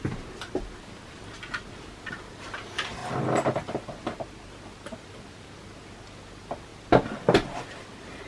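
Suitcase and hand-held luggage scale being handled as a case is hooked on and lifted for weighing: scattered small clicks and rattles, a brief rustle about three and a half seconds in, then two sharp knocks about seven seconds in, the loudest sounds here.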